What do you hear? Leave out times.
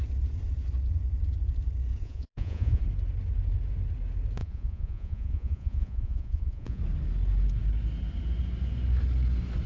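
Loud, low engine and road rumble inside a moving vehicle's cabin.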